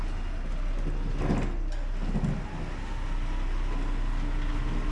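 A vehicle engine running steadily with a continuous low rumble. A couple of brief louder sounds come about one and a half and two and a half seconds in, and a faint steady whine comes in over the last couple of seconds.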